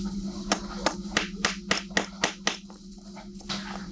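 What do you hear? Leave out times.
Hand file rasping against a rusted steel pistol part as the rust is scraped off.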